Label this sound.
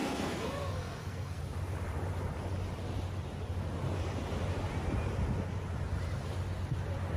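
ocean waves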